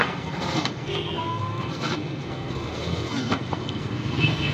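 Busy street traffic: motorcycle and rickshaw engines running, with short high-pitched horn beeps twice, about a second in and again near the end.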